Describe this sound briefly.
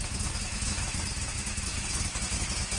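Roush 402R V8 with side-exit exhaust pipes, running steadily at low revs.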